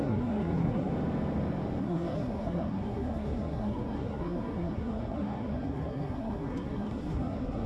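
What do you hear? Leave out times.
Mercedes-Benz O 530 G Citaro articulated bus engine running steadily.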